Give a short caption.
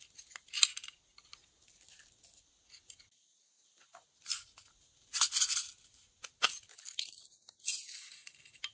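Glossy slime being mixed and worked by hand: irregular bursts of sticky clicking and crackling with short quiet gaps.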